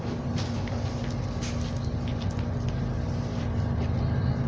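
Approaching diesel train: a low, steady rumble with an engine tone, growing louder toward the end as it nears.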